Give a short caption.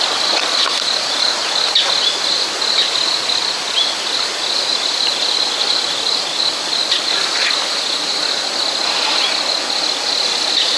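Crickets chirring in a steady high trill over faint outdoor background noise.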